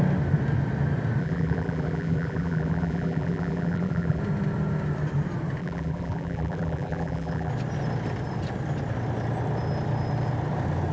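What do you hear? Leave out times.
Detroit Diesel Series 60 diesel engine of a 2002 MCI D4000 bus, heard from inside at the rear, pulling away from idle and accelerating. Its pitch climbs and steps several times as the automatic transmission shifts.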